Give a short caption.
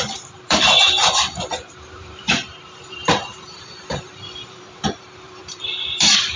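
Long perforated metal spatula scraping and knocking against a steel kadai while stirring a chicken curry thinned with water: about eight separate strokes, some with a brief metallic ring.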